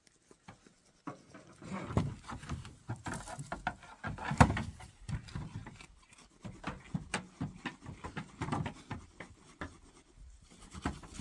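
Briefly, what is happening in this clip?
Sheep moving about inside a house, their hooves knocking irregularly on the floor amid scuffing and rubbing.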